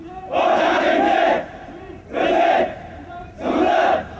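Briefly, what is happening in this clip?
Many men's voices shouting together in unison.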